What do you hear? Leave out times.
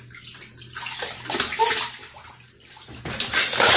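Water sloshing in a bathtub, faintly.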